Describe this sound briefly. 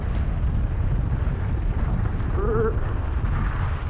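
Heavy wind buffeting on the camera microphone while riding a mountain bike, a steady low rumble.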